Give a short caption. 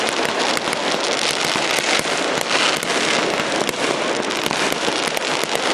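Fireworks display: aerial shells bursting, many bangs and pops in quick succession without a break over a dense steady noise.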